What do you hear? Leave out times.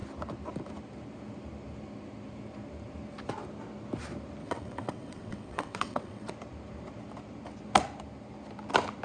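Thin clear plastic box clicking and crackling in irregular clusters of sharp taps as the cat shifts against it, over a faint steady hum.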